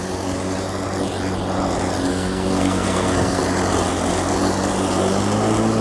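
Battery-powered push lawn mower running steadily while cutting tall grass, a steady motor hum whose pitch rises slightly near the end.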